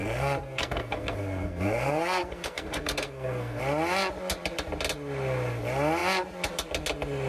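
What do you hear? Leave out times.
Mercedes-AMG CLA45's turbocharged 2.0-litre four-cylinder through an Armytrix valved exhaust.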